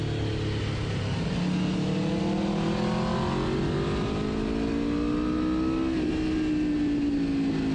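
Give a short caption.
Aprilia RSV4 Factory's V4 engine under way, its pitch climbing and dropping again and again as the bike accelerates and rolls off, over a steady rushing noise.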